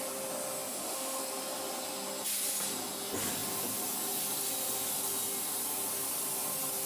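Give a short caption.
Chain-making factory machinery running.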